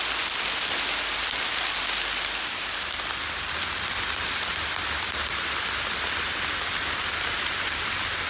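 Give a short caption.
Steady rain falling.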